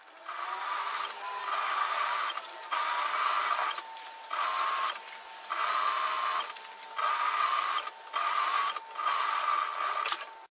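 Industrial straight-stitch sewing machine stitching a hem. It runs in bursts of about a second with short stops between them as the fabric is guided round the curved hem, a steady whine under the stitching, and it stops sharply near the end.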